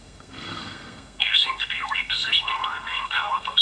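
Playmobil KITT toy car's built-in speaker playing a recorded phrase in English in KITT's voice, thin and tinny. A short faint hiss comes first, and the voice starts about one and a half seconds in.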